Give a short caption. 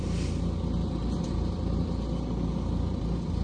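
Rice combine harvester engine idling steadily, with a constant low hum.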